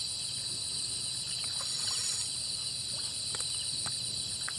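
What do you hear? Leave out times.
Night insect chorus: a steady, high-pitched trilling that holds on without a break.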